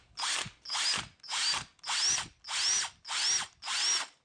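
Cordless drill with a step drill bit cutting into a mechanical fuel pump's metal housing, run in about seven short pulses of the trigger. Each burst carries a brief rising whine as the motor spins up.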